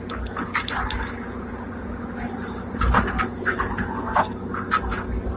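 Hong Kong tram running slowly, with a steady low electrical hum and scattered clicks and knocks, the loudest a clunk about three seconds in.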